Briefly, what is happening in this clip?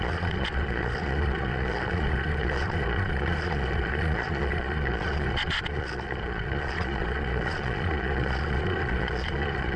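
Steady wind and road rumble picked up by a bicycle-mounted action camera while riding uphill.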